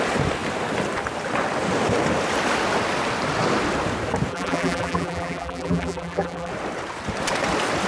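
Water sloshing and splashing with wind noise on the microphone, broken by a few sharp knocks and a cluster of clicks near the end.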